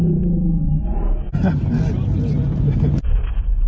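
Steady low rumble inside a car's cabin, with voices over it: a drawn-out voice at the start and a louder laugh from about one and a half seconds in that stops abruptly.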